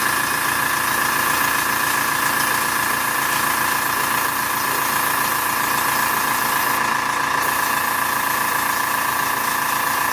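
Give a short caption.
Airbrush spraying acrylic paint at very low pressure: a steady hiss of air and paint over the steady hum of its compressor.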